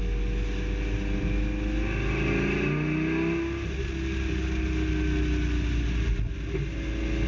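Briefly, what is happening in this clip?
Car engine and exhaust pulling under acceleration through the gears over a steady low drone.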